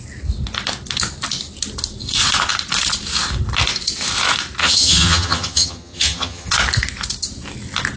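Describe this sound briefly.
Broken slate pencil pieces rubbed and stirred by hand on a steel plate.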